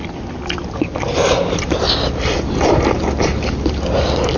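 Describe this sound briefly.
Several people chewing and biting into pieces of spicy braised chicken on the bone, with scattered small clicks throughout.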